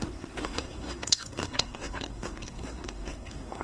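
Close-miked mouth sounds of a person chewing a mouthful of sushi roll: a run of short, irregular wet clicks and smacks, the loudest about one and a half seconds in.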